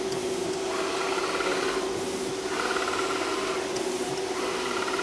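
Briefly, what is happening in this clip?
Vertical inkjet cutter plotter printing.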